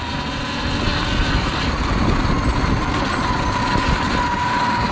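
Sur-Ron Light Bee electric dirt bike being ridden on desert dirt: steady wind rush and ride noise, with a thin high whine that holds steady and creeps slightly higher.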